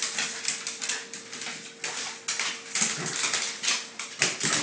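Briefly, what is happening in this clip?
A corgi scrabbling and dancing on a tile floor, its claws clicking irregularly on the tiles, with a few short dog vocal sounds mixed in. A faint steady hum runs under it.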